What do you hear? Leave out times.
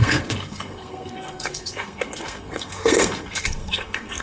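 Close-miked wet mouth sounds of a person gnawing and sucking meat off a braised pork backbone: irregular wet smacks and clicks with chewing between them. Several louder smacks stand out.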